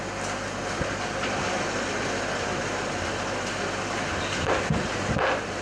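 Steady low hum of a hall's public-address system, then three sharp knocks near the end as the podium microphone is handled before a speech.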